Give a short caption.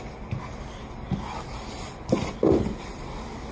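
Wooden rolling pin, with a sheet of pasta dough wrapped around it, rolling and rubbing over a floured pastry mat.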